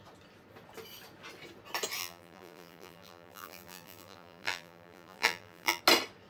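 Metal fork clinking and scraping against a dinner plate during a meal. A few light clinks about one and a half seconds in, then a run of sharper clinks in the second half.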